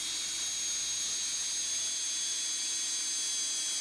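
Cordless drill running at steady high speed, its motor giving a loud, even whine as it bores a pilot hole into a block of oak.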